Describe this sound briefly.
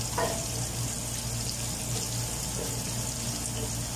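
Steady sizzling of onion, garlic and chili frying in butter in a large pot, over a low steady hum. A few light knocks of a metal spoon against the pan as cooked chicken is scooped in.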